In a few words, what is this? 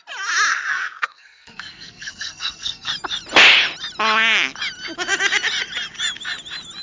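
laughter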